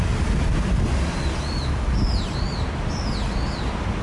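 Wind buffeting a phone's microphone as a steady low rumble. A songbird calls over it in the second half: several short, high, arched chirps in quick pairs.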